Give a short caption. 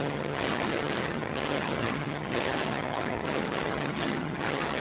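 Fireworks firing at close range: rapid bangs and crackling run together into a loud, unbroken din.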